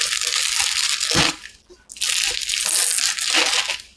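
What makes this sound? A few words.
pizza cutter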